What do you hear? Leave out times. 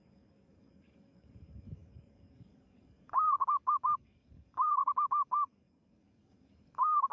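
Zebra dove (perkutut) cooing.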